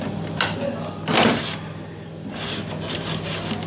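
Plastic parts of a Xerox colour copier's cleaning assembly clicking and scraping as the unit is pulled out by hand. There is a sharp click about half a second in and a louder scrape about a second later, then softer rubbing and small rattles.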